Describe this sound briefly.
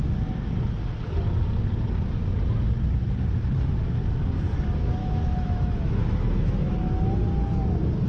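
Steady rumble of passing road traffic.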